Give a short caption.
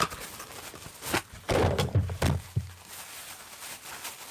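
Handling noise from a close microphone: fingers rubbing and tapping its mesh grille.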